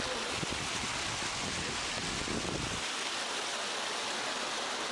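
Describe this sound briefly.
Creek water rushing steadily over rocks.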